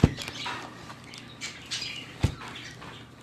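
Wrapping paper rustling and crinkling as a present is unwrapped by hand, with two soft thumps about half a second and nearly two and a half seconds in.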